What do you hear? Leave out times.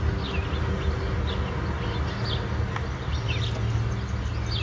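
Outdoor ambience: small birds chirping in short, high, scattered calls over a low steady rumble.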